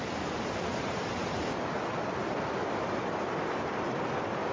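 Whitewater rapids rushing: a steady, even wash of churning river water.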